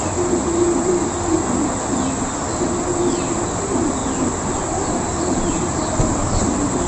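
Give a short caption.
Crickets chirring steadily.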